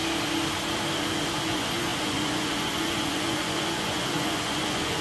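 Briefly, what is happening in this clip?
Steady, even background noise of a large indoor atrium, with a constant low hum and no distinct events.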